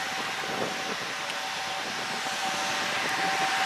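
Electric freight locomotive running: a steady rushing hum with a held whine, getting a little louder near the end, with no rail-joint clicks.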